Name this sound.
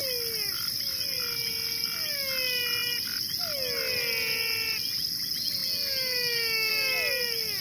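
animal chorus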